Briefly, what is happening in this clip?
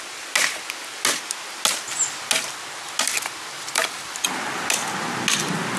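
Knife chopping on a cutting board.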